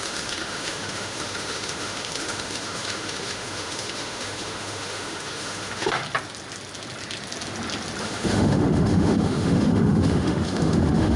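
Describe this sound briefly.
Heavy rain pouring steadily onto a street and porch.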